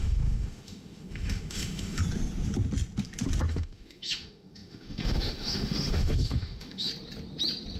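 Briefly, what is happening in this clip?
Small birds feeding at a metal tray feeder: Eurasian tree sparrows and doves pecking seed from steel bowls and shuffling on the tray, making many scattered taps and scuffles.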